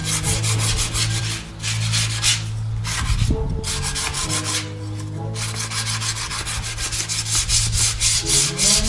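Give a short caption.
Dry sandpaper rubbed by hand over a plastic bumper trim piece in quick, even back-and-forth strokes, stopping briefly a few times: the plastic being scuffed smooth as preparation for primer.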